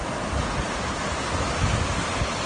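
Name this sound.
sea waves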